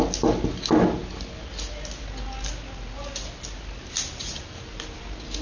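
Hands handling a copper-wire coil and a strip of tape on a wooden ring: a few light clicks and taps, the loudest about half a second in, then fainter ticks.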